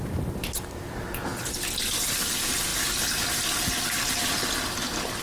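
The last of the infused moonshine trickling and dripping faintly from an upturned glass mason jar through a mesh strainer into a stainless steel stockpot, with a single light click about half a second in.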